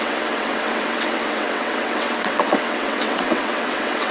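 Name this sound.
mouse and keyboard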